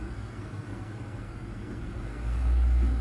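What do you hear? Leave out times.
Off-road vehicle engine running at low speed while it crawls over a rocky trail, with knocks and rattles as the wheels go over rocks.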